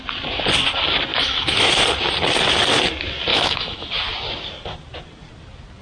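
Thin plastic bag rustling and crinkling as it is handled and put down, with a few sharp crackles between about two and four seconds in, then fading to quiet.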